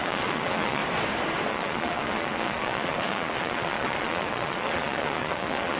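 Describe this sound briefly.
Steady rain falling on a wet wooden deck: a dense, even hiss with no letup and no thunder.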